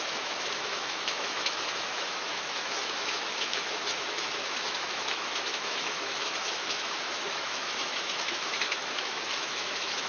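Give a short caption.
Steady thunderstorm rain falling, with many sharp individual drop hits ticking through the even hiss.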